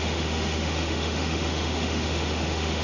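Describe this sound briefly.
Cessna 172's engine and propeller droning steadily in level cruise, heard inside the cabin, with an even hiss over a deep steady hum.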